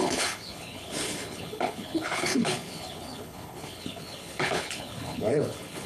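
Metal forks clicking and scraping against a ceramic plate as a heap of noodles is lifted and mixed, a few separate clinks. Two short vocal sounds come in, one a little before the middle and one near the end.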